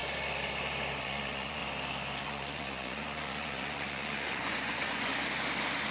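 Steady hum of a Kubota L4600 diesel tractor running a PTO-driven 12-inch water pump. Water rushes out of the corrugated discharge pipe, growing louder near the end.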